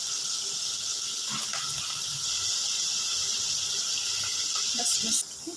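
Sliced button mushrooms and onions sizzling in butter in a pan, a steady hiss, as cream is poured in. The hiss drops off suddenly about five and a half seconds in.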